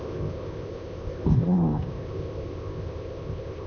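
A pet animal vocalizing once, briefly and low, about one and a half seconds in, over a steady low hum.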